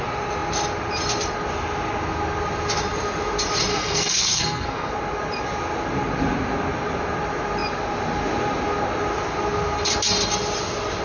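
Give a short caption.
Steady running hum of a CO2 laser cutting machine, with several held tones, broken by a few short louder hisses.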